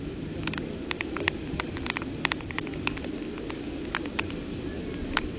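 Heavy rain: a steady, low rushing noise with many irregular sharp ticks of raindrops striking close to the microphone.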